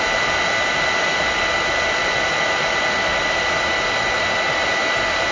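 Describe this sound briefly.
Handheld electric heat gun running steadily, a constant rush of hot air with a thin steady whine over it, blowing onto solder wire to melt it.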